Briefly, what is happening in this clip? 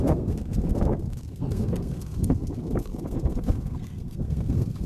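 Horses walking past on a dirt track, their hooves clopping unevenly as many pass, with riders' voices chatting.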